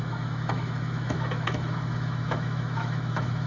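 Bingo ball blower machine running: a steady motor hum, with plastic bingo balls clicking and knocking as the air tumbles them, one sharper knock about one and a half seconds in.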